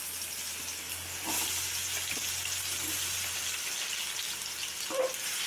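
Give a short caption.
Mustard seeds crackling and spattering in hot oil in a small steel pan.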